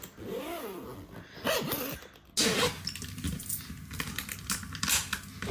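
Hard-shell suitcase being handled and zipped: an irregular string of short clicks and rattles that starts suddenly about two seconds in.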